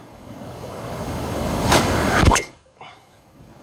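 A golf driver striking a ball: one sharp, loud crack about two and a half seconds in, with a smaller click just before it. It is preceded by a rushing noise that builds steadily until the strike.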